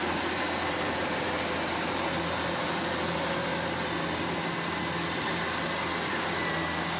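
Kubota combine harvester's diesel engine running steadily at idle, a constant low hum with a faint high whine over it.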